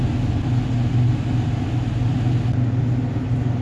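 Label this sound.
motor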